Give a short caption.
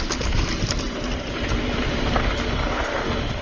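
Riding noise of a Trek Rail e-mountain bike on a trail: wind buffeting the camera microphone as a low, uneven rumble, with tyre and trail noise and scattered rattles and clicks.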